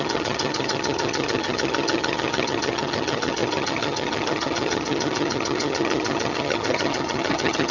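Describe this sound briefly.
Brother XR3340 computerized sewing machine running steadily, its needle stitching through the layered paper-bag pages in fast, even strokes.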